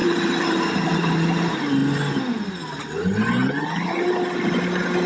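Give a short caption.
Crawler bulldozer's diesel engine running steadily as the machine works loose soil.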